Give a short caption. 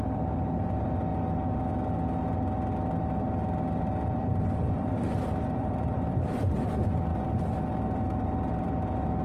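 Irisbus Citelis 18 articulated bus with an IVECO Cursor 8 straight-six engine and Voith automatic gearbox, running steadily.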